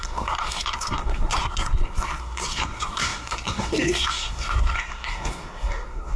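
French bulldogs chewing stick treats, with irregular crunching clicks, and a brief dog whine about three and a half seconds in.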